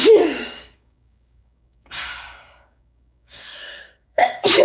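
A woman sneezing twice, about four and a half seconds apart, each sneeze preceded by a short sharp catch of breath. Softer breaths can be heard between the two sneezes.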